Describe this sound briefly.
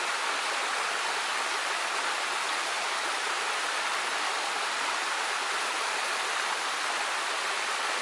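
Steady rushing of a waterfall, water sheeting down a steep rock slab.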